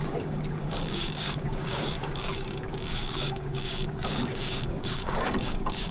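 Spinning reel being wound against a hooked fish, its gears ticking and whirring unevenly, over the steady low hum of the tinny's outboard motor.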